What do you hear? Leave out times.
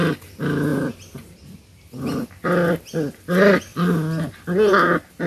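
Seven-week-old Doberman puppies play-fighting, giving a quick run of short pitched play growls.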